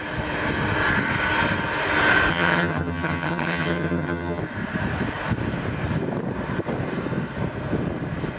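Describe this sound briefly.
Boeing 737-8 MAX jet taking off: its CFM LEAP-1B turbofan engines at takeoff thrust give a loud, steady roar with a whining tone, rising and falling in waves as the jet rolls down the runway and climbs away.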